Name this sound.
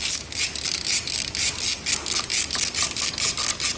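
ratchet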